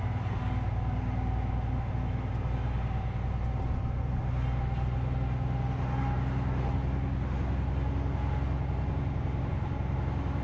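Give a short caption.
Truck's diesel engine running steadily under way, heard from inside the cab with road noise.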